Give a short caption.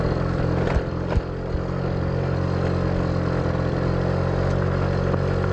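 Honda Motocompo's small two-stroke engine pulling away and riding along.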